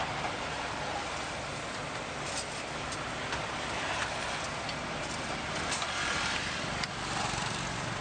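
Steady street traffic noise, with a few sharp clicks and knocks as a ladle stirs and scoops waffle batter in a bucket.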